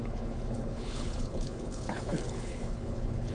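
A brief splash and swish of liquid dye about a second in as a pussy willow branch is dipped into a tray of yellow dye and handled, with a few faint ticks after it, over a steady low hum.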